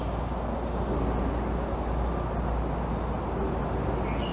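Steady outdoor background noise with a low rumble, and small birds chirping: one short rising chirp at the start and a few quick chirps near the end.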